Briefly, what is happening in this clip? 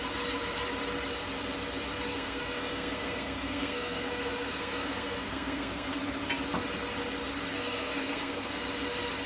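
Record Power BS 250 bandsaw running steadily, its blade cutting through a wooden board fed by hand: a continuous machine hum under the rasp of the cut.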